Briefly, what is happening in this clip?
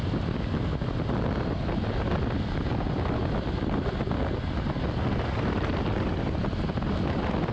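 Steady, loud wind rush buffeting the microphone of a motorcycle under way, with the engine and road noise mixed in underneath.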